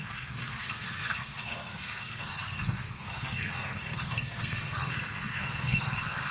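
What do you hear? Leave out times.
Insects droning steadily.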